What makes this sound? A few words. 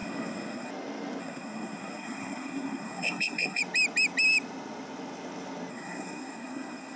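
osprey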